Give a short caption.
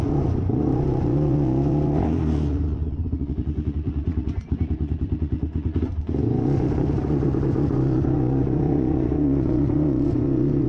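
Honda 400EX ATV's single-cylinder four-stroke engine running as the quad is ridden, its revs climbing and dropping back several times.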